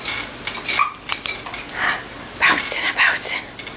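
Plastic toy link rings on a baby's doorway jumper clinking and rattling irregularly as the baby bounces, with a few short baby vocal sounds between about two and three and a half seconds in.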